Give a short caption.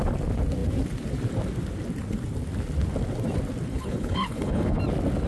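Wind buffeting the microphone with a steady low rumble.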